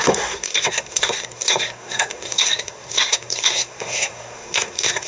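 Kitchen knife chopping mild green chili peppers on a thick wooden cutting board: a quick, irregular series of sharp chops as the blade cuts through and knocks on the wood.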